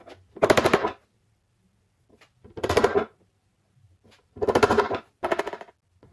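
A glue brush scrubbing glue onto wooden loose tenons. It comes as four short bursts of rapid scratching, each about half a second long.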